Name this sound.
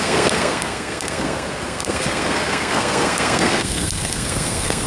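ocean waves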